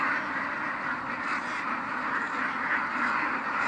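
A large flock of penned domestic ducks quacking all at once: a steady, dense chorus of many overlapping calls.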